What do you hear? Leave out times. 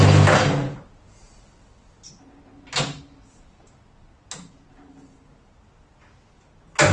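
Boxford AUD metal lathe running under power, its electric motor, drive and gear train giving a steady hum and whir with the power feed engaged.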